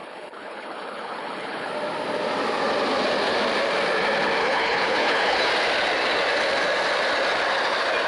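MBTA commuter rail train of bilevel coaches passing at speed, its wheels rushing and clattering on the rails. It grows louder as it approaches, holds loud as the coaches go by, then cuts off suddenly near the end.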